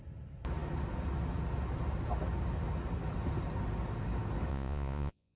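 Road and wind noise inside a pickup truck's cab while driving at highway speed: a loud, steady rumble heavy in the low end, starting about half a second in and cutting off abruptly near the end.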